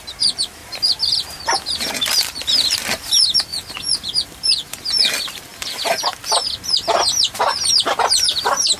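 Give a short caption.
Chickens: a steady stream of rapid, high, downward-slurred chirps, with short clucks scattered among them.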